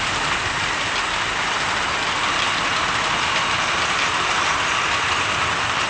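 00 gauge model train running past on the track: a steady hiss of metal wheels and motor that swells a little in the middle as it comes nearest, with a few faint clicks.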